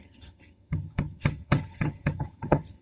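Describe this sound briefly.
Hands pressing and stretching pie dough over a baking pan.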